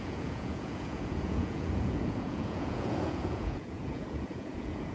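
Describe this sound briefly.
Coastal wind buffeting the microphone as a steady low rush, with sea surf mixed in.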